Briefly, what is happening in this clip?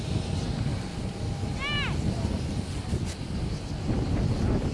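Wind rumbling on the microphone during a chairlift ride.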